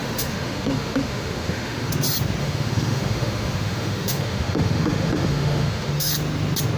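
Steel tyre levers knocking and clicking against a cast alloy wheel rim, with the tyre bead scraping, as a tyre is levered off the rim: a scattering of about a dozen sharp, irregular knocks and short scrapes.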